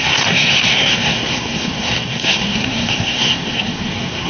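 A metal digging blade scrapes and scoops dry, crumbly soil a few times in the first second. After that only faint rustling follows.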